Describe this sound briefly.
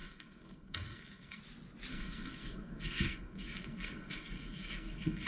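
Hand work on balloon and craft materials.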